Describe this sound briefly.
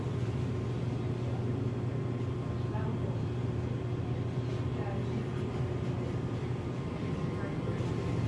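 A steady low mechanical hum with a faint high whine, under indistinct background voices.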